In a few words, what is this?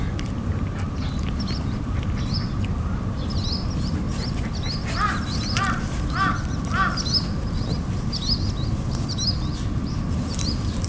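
birds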